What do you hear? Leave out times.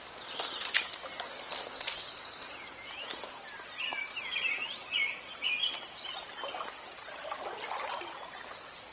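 Small birds chirping and calling in short, quick phrases over the steady hiss of a flowing trout stream, with a few scattered light clicks.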